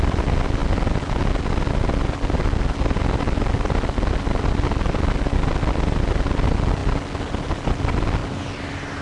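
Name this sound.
hiss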